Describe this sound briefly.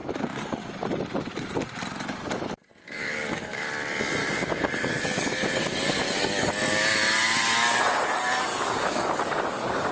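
Dirt bike engine running.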